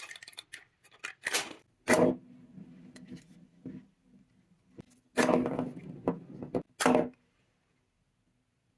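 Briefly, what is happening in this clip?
Prima Sugarina plastic spinning-top doll toy spinning on a hard table, giving a low steady hum broken by many sharp clicks and knocks as it skitters and bumps.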